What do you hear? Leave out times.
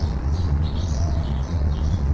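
Small birds chirping in quick, repeated short calls, over a steady low rumble.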